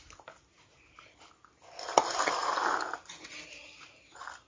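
A baby monkey drinking from a small glass of water held to its mouth: a sharp click about two seconds in, then about a second of slurping.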